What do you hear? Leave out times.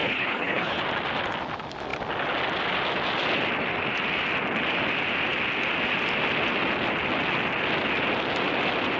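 Wind buffeting the camera microphone.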